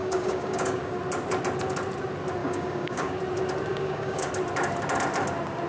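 Electric trailer winch running with a steady hum as it hauls a fire truck up the trailer ramp on its cable, with irregular clicks and knocks from the load coming up.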